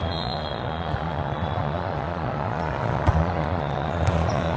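Busy indoor volleyball-hall din: a steady wash of voices and movement from many courts, with a few sharp thuds of volleyballs being struck, one of them a serve near the end.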